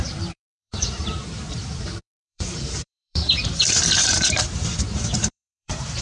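Short bird chirps over a low outdoor rumble, with the sound cutting out to silence several times. About three and a half seconds in, a louder rustling scrape lasting about two seconds as a macaque grabs a dry branch and drags it off the dirt.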